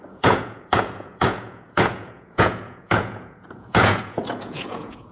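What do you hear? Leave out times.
Wood-carving gouge working a wooden molding.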